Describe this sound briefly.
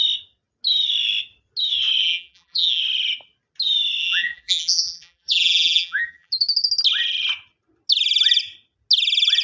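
Asian pied starling (jalak suren) singing. It starts with a varied run of chirps and whistles, including one long held whistle.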